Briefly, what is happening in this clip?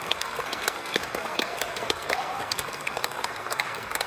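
Concert hall audience applauding, a dense steady patter of many hands clapping.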